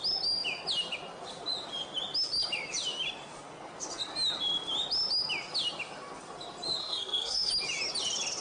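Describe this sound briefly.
Oriental magpie-robin singing loudly.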